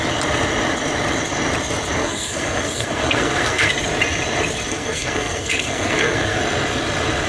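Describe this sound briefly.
Caustic bluing salt bath of sodium hydroxide and potassium nitrate bubbling and crackling in a steel pan over a portable gas burner.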